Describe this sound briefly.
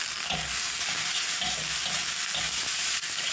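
Fried rice stir-frying in a wok, with a metal wok spatula scraping and clanking against the pan over a sizzle.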